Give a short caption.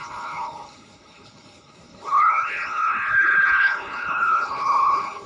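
A cat yowling at another cat face to face.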